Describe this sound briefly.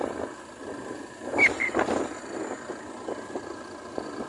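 Rough, fluttering wind noise on the microphone from a vehicle moving along a road, with a few short high chirps scattered through it.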